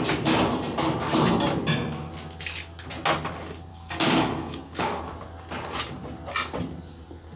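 Rustling and knocking of a handheld phone rubbing against clothing as it is carried, with a string of sharp clunks. The loudest clunk comes at the very start, and the sounds thin out toward the end.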